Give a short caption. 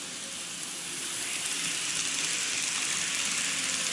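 N-gauge model trains running on the track: a hissing rattle of wheels on the rails with a faint motor whine.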